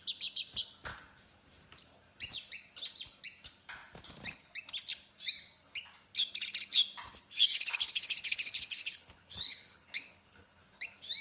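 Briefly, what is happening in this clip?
A caged sogon (little spiderhunter) singing.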